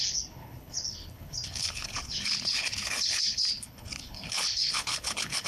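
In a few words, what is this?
sandpaper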